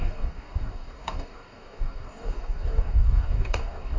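Computer mouse clicks: one about a second in and a quick pair near the end, over a low background rumble.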